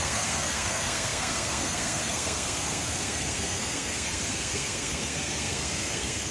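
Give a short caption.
Oshinkoshin Falls, a broad waterfall pouring down a rock face, rushing steadily.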